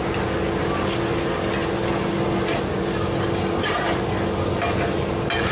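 Metal spoon scraping and tapping in a skillet as soft cooked peach slices are spooned into a bowl: a few short scrapes and clicks, the loudest about two-thirds of the way in. A steady low hum runs underneath.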